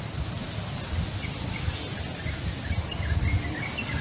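Outdoor ambience at a pond bank: a steady hiss with an uneven low rumble, and small birds chirping in short high notes from about a second in.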